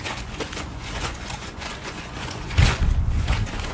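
Brown paper wrapping and plastic bubble wrap being pulled apart by hand: a run of rustling and crinkling made of many small crackles, with a louder burst of crinkling about three seconds in.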